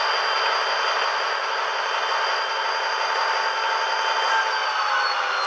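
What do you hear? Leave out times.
HO-scale GP40-2L model locomotive's sound decoder playing its diesel engine sound through the model's small speaker: a steady engine drone with a high turbocharger-like whine.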